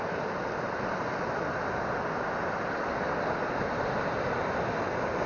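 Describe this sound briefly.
Ocean surf breaking and washing up a sandy beach.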